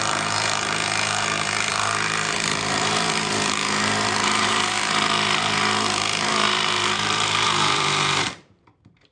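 Cordless impact driver with a socket hammering a lag bolt through a wooden bracket into a wooden post: a loud, steady, rapid rattle with a running hum. It stops suddenly about eight and a half seconds in.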